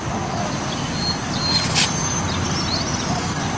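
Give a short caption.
Outdoor ambience heard through an old camcorder's microphone.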